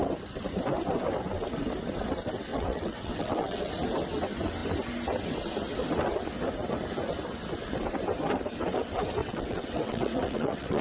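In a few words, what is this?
boat engine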